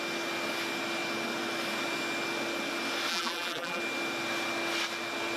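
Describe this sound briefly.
Shop vacuum running steadily with a constant hum and a thin whistle, its hose and crevice nozzle sucking dirt off the top of an engine.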